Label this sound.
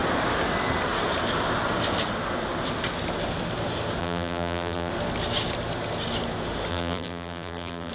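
RC car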